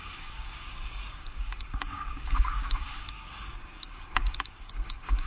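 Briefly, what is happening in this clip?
Skis hissing through deep powder snow, the hiss swelling and fading with each turn, over a low rumble of wind on the helmet-camera microphone. Scattered knocks and thumps.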